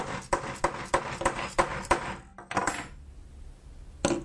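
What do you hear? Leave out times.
Metal-on-metal clicking from hand work on steel grinder wheels and their ball bearings.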